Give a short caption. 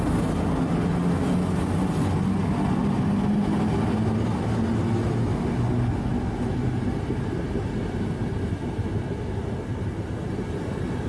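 Electric locomotive hauling InterCity passenger coaches through the station, growing louder as it approaches.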